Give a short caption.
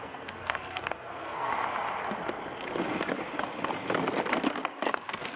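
G-scale garden railway wheels rolling along the track, with a steady rattling roll and many quick, irregular clicks as the wheels pass rail joints.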